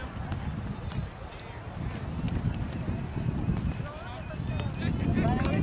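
Indistinct shouts and calls from players and spectators across an open soccer field, mixed with wind rumbling on the microphone that grows stronger near the end.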